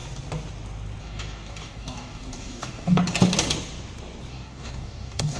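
Thick dishwash liquid scooped with a plastic mug and poured into a plastic drum: a splashing, knocking burst a little past halfway and a shorter one near the end, over a steady low hum.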